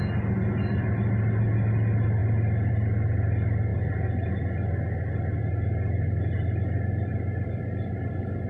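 Diesel locomotives of a CSX freight train passing close by at a grade crossing, a steady low engine rumble heard from inside a car. It eases off in the second half as covered hoppers roll by behind the locomotives.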